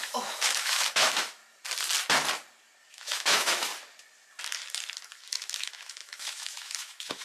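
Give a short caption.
Diaper packaging torn open.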